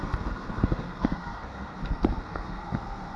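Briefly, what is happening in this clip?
Rental go-kart at racing speed, recorded on board: its motor runs continuously, the pitch rising and falling with the throttle through the corners, with frequent sharp clicks and knocks from the chassis.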